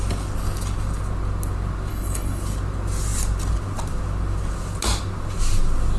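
Trading cards being handled and slid in the hands, with faint rustles and a single sharp click about four and a half seconds in, over a steady low hum.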